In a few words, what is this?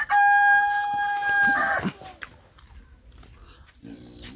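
rooster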